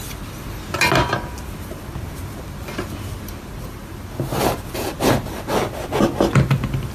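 A knife cutting the top off a banpeiyu, a giant pomelo, on a wooden cutting board. There are rasping strokes through the thick rind and knocks of the fruit and blade against the board; the sharpest knock comes about a second in, and a run of strokes falls in the second half.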